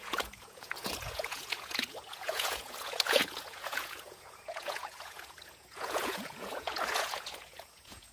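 Feet splashing and sloshing through shallow, rocky river water as someone wades, in two runs of irregular splashes, the loudest about three and a half seconds in.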